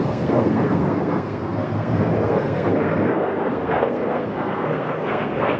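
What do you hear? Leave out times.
Kawasaki T-4 jet trainer flying overhead, the loud, steady rushing noise of its twin turbofan engines.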